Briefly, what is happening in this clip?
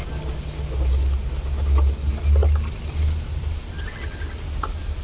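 Steady high trill of insects in the background.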